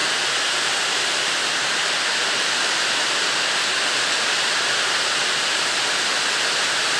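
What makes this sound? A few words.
rain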